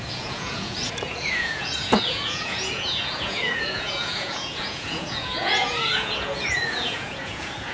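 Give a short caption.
Many small birds chirping and calling over one another, a dense chorus of short rising and falling notes.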